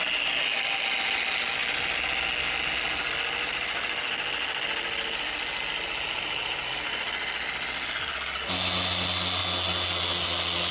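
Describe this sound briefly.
Harbor Freight 6-inch dual-action variable-speed polisher running steadily, its foam pad working finishing polish over car paint.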